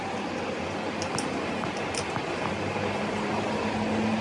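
Steady mechanical hum like a running fan, with a few faint metallic clicks of a wrench on the bolts of a steering gearbox cover as they are tightened.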